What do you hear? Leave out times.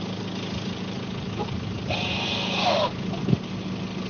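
Renault Grand Scénic engine idling steadily, heard from behind the car.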